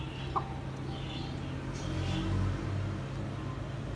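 Steady low engine hum that swells briefly about two and a half seconds in, like a vehicle nearby, with soft scratchy pecking of hens feeding from a bowl and one short sharp sound just over half a second in.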